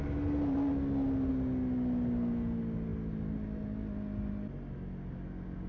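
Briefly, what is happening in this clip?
Yamaha R3 321 cc parallel-twin engine through an unbaffled Akrapovic carbon-fibre slip-on exhaust, heard while riding. It runs at steady revs.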